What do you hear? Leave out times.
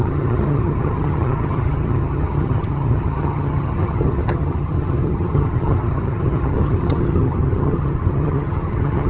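Steady low rumble of a car driving: engine, tyre and road noise with no change in pace, broken by a few faint ticks.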